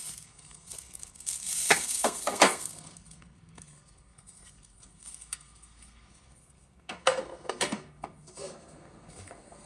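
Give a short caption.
Hard plastic serving-tray pieces of a rotating buffet set clacking and knocking as they are handled and fitted together, with scattered sharp clacks and a few longer rustling stretches.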